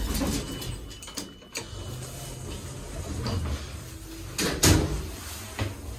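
Dover elevator doors sliding open, rattling and knocking, with a heavy thump about four and a half seconds in.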